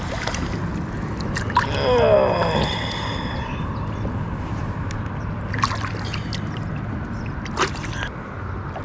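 Shallow river water splashing and sloshing as a sauger is released by hand, over a steady low background noise, with a few sharp splashes and a short falling voice-like sound about one and a half seconds in.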